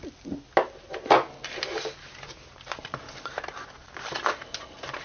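Hands handling a plastic keypad wall switch and a small cardboard box: a few small clicks and knocks, the clearest about half a second in, then a run of light scraping and rustling in the second half.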